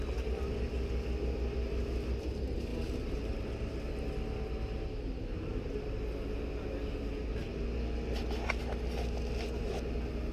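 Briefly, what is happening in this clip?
Engine of a Venetian passenger water bus running steadily under way: a continuous low drone whose pitch shifts slightly a few times as the boat changes speed, over a steady rumble.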